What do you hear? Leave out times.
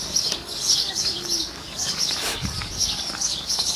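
Birds chirping and singing in many short high calls.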